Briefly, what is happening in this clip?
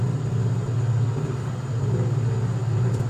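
Industrial buttonhole sewing machine, its motor humming steadily.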